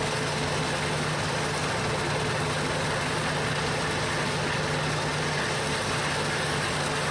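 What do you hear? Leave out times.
Bizon combine harvester's diesel engine running steadily under load while it cuts and threshes rye.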